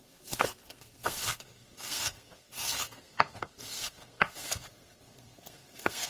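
Chef's knife chopping an onion on a cutting board: irregular strokes, each a short rasping slice, several ending in a sharp tap of the blade on the board.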